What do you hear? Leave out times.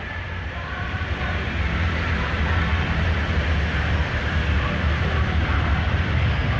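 A motor engine running steadily with a low hum.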